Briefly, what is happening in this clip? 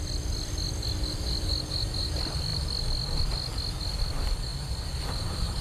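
Insects chirping in a high, even, pulsing trill that goes on without a break, over a steady low rumble.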